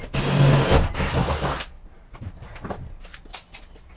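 Power drill boring a pilot hole overhead up through the cabin ceiling and roof. It runs in two spells with a brief break just after the start and stops at about two seconds in, followed by light clicks and handling noises.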